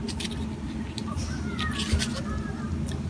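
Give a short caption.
An elderly woman quietly chewing and biting a soft steamed bun, with small mouth sounds and a few sharp clicks from handling its paper wrapper. A faint steady hum runs underneath.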